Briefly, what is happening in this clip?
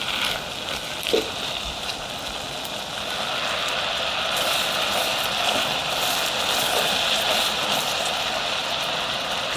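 A spatula stirring diced peach and sugar in a saucepan.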